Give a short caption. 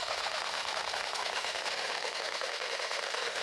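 Small black DC motor of a toy four-bar walking machine running on a 9-volt battery, a steady dense rattling whir from the motor and its plastic linkage.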